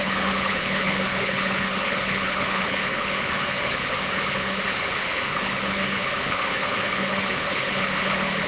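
Steady background hiss with a low hum that drops out briefly a few times.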